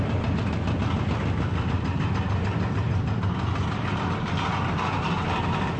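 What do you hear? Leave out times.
High-reach demolition excavator (Hitachi ZX870 with telescopic boom) working: a steady diesel engine drone under a dense crackle of concrete crushing and debris falling.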